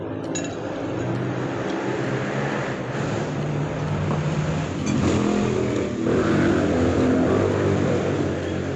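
A motor vehicle's engine running, growing louder about five and a half seconds in.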